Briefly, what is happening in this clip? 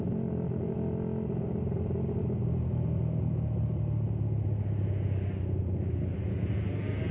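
Suzuki Satria F150 motorcycle's single-cylinder engine running under way.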